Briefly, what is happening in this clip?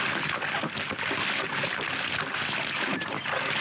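Horses wading through a shallow stream, their hooves splashing in the water.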